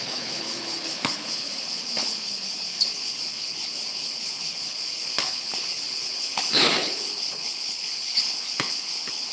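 Cicadas keep up a steady high buzz while a basketball knocks sharply on the outdoor court a handful of times, the loudest knock about six and a half seconds in.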